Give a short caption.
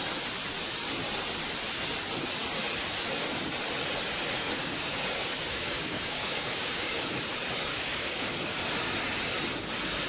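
Industrial onion peeling machine running, a loud, steady hiss of its compressed-air jets blowing the skins off, with occasional light knocks.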